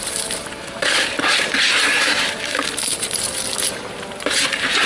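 Crushed tortilla chips crunching and rustling in several bursts as they are crumbled by hand and scattered from a plate onto a casserole.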